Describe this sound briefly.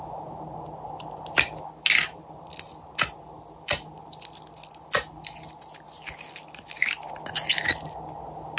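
Glossy slime being squeezed, kneaded and stretched by hand, giving scattered sticky clicks and pops.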